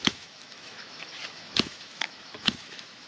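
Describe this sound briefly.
Firewood being chopped with a blade: about ten sharp strikes into wood at an uneven pace, a few of them coming close together.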